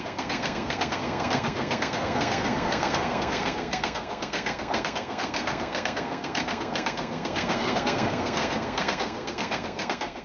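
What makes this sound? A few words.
diesel train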